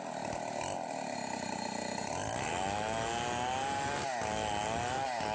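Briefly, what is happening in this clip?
Stihl 070 two-stroke chainsaw ripping a log lengthwise into planks.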